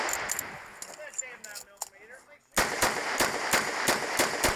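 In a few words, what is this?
revolver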